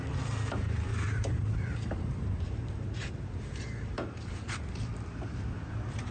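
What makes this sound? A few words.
crow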